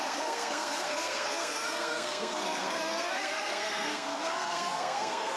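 Several 1:8 scale nitro off-road RC buggies racing together, their small two-stroke glow-fuel engines whining and repeatedly rising and falling in pitch as they accelerate and back off around the track.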